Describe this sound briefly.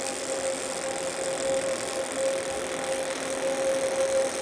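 Panasonic Active TAWERS robot's CO2 arc weld at about 180 A with active wire feed control, running steadily: an even crackling hiss with a steady mid-pitched hum under it.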